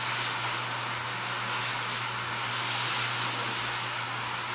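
Steady, even hiss with a low hum underneath and no distinct events: workbench background noise.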